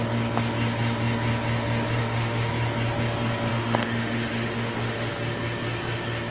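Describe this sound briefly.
Carrier central air-conditioner outdoor condensing units running: a steady rush of air from the condenser fan over a steady low hum.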